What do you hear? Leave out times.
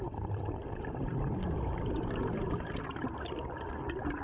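Water churning and gurgling steadily, with irregular swells.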